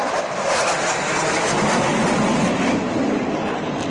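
F/A-18 Super Hornet fighter jet flying low overhead: a loud, continuous jet roar, with a deeper rumble building about halfway through.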